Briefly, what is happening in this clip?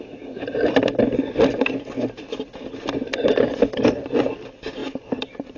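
Handling noise.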